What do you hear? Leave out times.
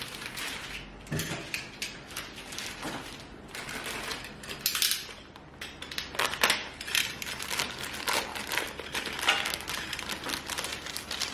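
Unpacking a projector screen kit: plastic wrapping crinkling and rustling, and the wrapped frame rails and cardboard box knocking and clattering in irregular bumps.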